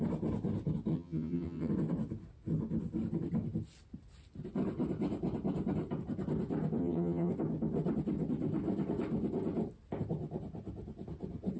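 Crayon rubbing on paper in quick back-and-forth colouring strokes, careful colouring in a small area rather than scribbling, in several stretches with brief pauses about two and a half, four, and ten seconds in, softer near the end.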